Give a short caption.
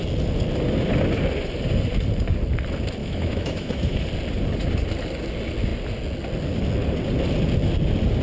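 Downhill mountain bike descending a dirt and gravel trail: a steady rumble of tyres over the ground and wind buffeting the helmet-camera microphone.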